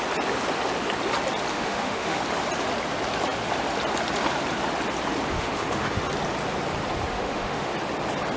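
Steady rush of a wide river flowing fast and high, the current churning in riffles along the bank.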